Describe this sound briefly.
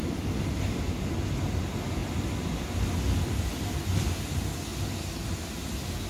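GEC chopper-controlled electric subway train pulling into the station.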